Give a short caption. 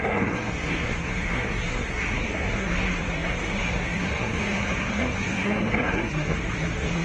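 Jet ski engine running steadily at speed.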